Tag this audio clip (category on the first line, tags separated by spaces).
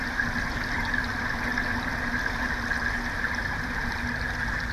Soundscapes > Nature
alice-holt-forest data-to-sound Dendrophone natural-soundscape raspberry-pi soundscape weather-data